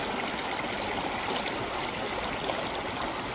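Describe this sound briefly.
Shallow mountain stream running over stones and between boulders.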